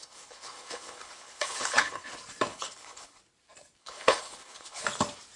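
Rustling of a fabric oar bag, then several sharp metallic clinks and knocks with a short ring as sections of a take-apart aluminium oar are pulled out and handled.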